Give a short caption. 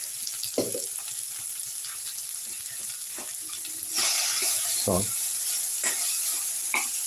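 Sliced okra sizzling steadily in hot oil in a pan, with scattered small pops.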